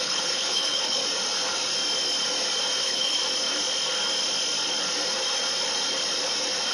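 Drill press running a small spring-tensioned cylinder hone inside a dirt bike engine's cylinder bore, the stones grinding against the oiled wall as the hone is worked up and down. A loud, steady whirring grind with a constant pitch.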